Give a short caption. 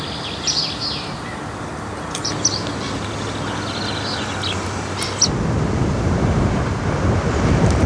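Outdoor field recording.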